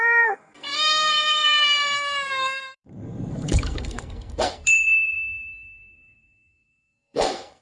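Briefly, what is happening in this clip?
Three cat meows, the third the longest and falling slightly in pitch.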